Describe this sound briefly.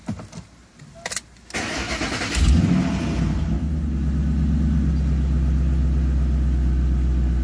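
Ford Mustang engine cold-started: a few key clicks.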